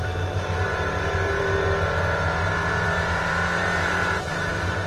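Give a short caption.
Four-cylinder stock car engine running hard at steady high revs, heard from inside the cockpit.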